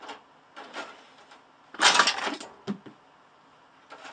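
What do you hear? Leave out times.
Bursts of clattering and knocking, hard objects rattling and banging against each other, in separate bunches.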